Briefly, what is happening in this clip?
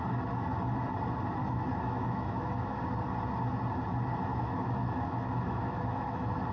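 Steady running sound of an electric train at about 100 km/h, played by a train-driving simulator: an even rumble of wheels on rail with a low hum, unchanging throughout.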